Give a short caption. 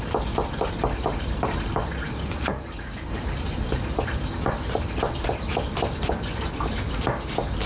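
Kitchen knife slicing an onion on a cutting board.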